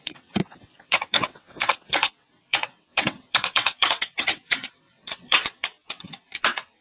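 Computer keyboard being typed on: faint, irregular keystroke clicks, a few per second, as a line of text is entered.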